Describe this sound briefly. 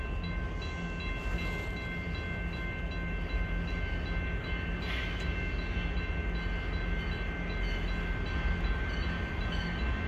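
GTW GP38-2 diesel-electric locomotive, with its 16-cylinder two-stroke EMD engine, approaching at the head of a freight train.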